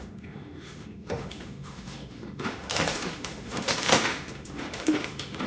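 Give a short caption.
Eating and handling of takeout food at the table: scattered clicks and soft crunching.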